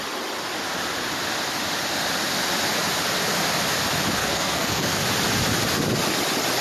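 Hurricane rain and wind, a steady dense rush. A few low gusts buffet the microphone about five and a half seconds in.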